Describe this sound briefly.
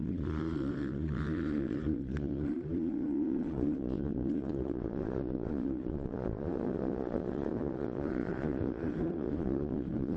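Motocross bike engine heard from an on-board camera at race pace, its revs rising and falling again and again as the throttle is worked through the turns and straights.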